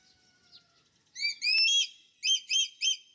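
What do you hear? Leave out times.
White-bellied sea eagle calling.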